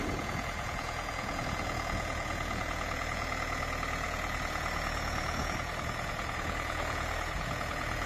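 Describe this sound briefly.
Crawler tractor's diesel engine running steadily at idle while its front dozer blade is worked.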